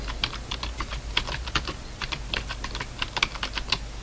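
Typing on a computer keyboard: a quick run of key clicks as a short phrase is typed, over a faint steady hum.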